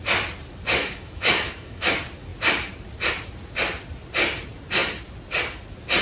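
Breath of fire (Kapalbhati): a steady run of short, sharp exhales pushed out through the nose by the belly, a little under two a second, faint.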